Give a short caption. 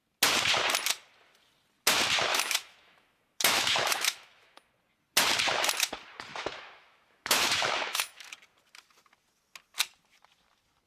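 Rapid rifle fire from a Beretta BRX1 straight-pull .30-06.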